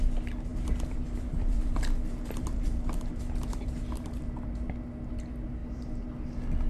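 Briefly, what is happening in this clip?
Close-miked chewing and biting of deep dish supreme pizza, with sharp clicks of a fork against the plate as more pieces are cut.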